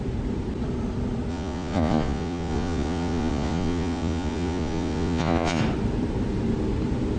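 HP DeskJet 4100-series inkjet printer going through its factory reset, with two short clusters of mechanical clacks from inside it, about one and a half seconds in and a louder one about five and a half seconds in, over a steady low hum.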